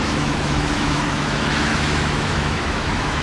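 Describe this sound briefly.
Jet engines of a Boeing 747-400 freighter running as the aircraft touches down and rolls out on a wet runway: a steady rushing noise over a low hum.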